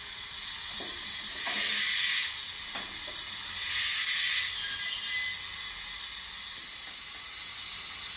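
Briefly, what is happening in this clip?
Simulated steam sounds from the sound decoder of a Hornby OO-gauge GWR 28xx 2-8-0 model locomotive, played through a small speaker in its tender.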